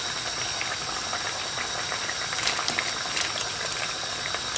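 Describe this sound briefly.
Thick coconut-milk rendang sauce bubbling steadily in a frying pan over high heat.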